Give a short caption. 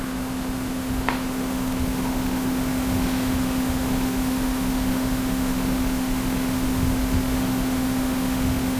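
Steady low electrical hum over a faint hiss.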